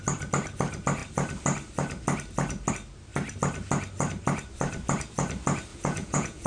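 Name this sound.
model engine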